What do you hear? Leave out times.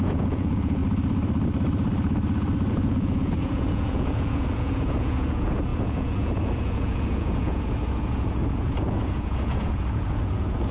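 Honda VTX cruiser's V-twin engine running under way, with wind noise, heard from the rider's seat.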